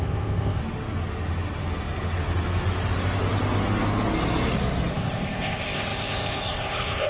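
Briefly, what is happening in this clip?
Farm tractors driving past one after another, their diesel engines running with a steady low drone.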